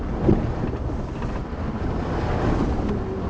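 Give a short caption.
Vehicle driving slowly over a rough, muddy dirt trail, heard from inside the cab: a steady low rumble of engine and tyres.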